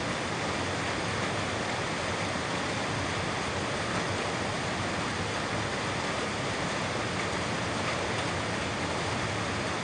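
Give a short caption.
Steady heavy rain, a continuous even hiss.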